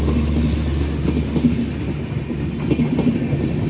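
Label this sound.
train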